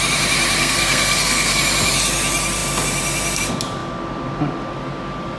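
LPG vacuum-roller body-slimming machine running: a steady hissing whir with a high whine. About three seconds in, a couple of clicks come and the hiss cuts off suddenly, leaving a fainter steady hum.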